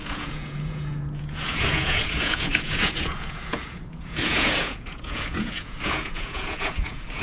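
Sord flexible fillet knife slicing through red snapper flesh and scraping over the rib bones, an irregular rasping and crackling with a louder rasp about four and a half seconds in.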